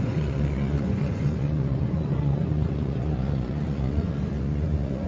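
Steady low mechanical rumble like engine or traffic noise, even throughout, with no distinct knocks or clicks.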